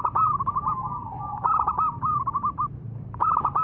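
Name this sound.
zebra dove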